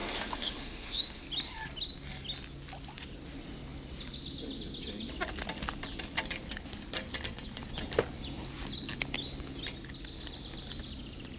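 Small birds chirping in short repeated calls, with scattered clicks and taps from the fishing rod, reel and line being handled. A steady low hum sets in about three seconds in.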